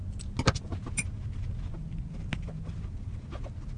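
Small embroidery scissors snipping ribbon: a few faint, sharp metal clicks in the first second and a half, and one more about two and a half seconds in.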